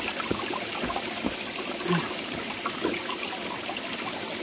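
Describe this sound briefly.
Small rocky stream trickling and splashing steadily, with a few faint clicks over it.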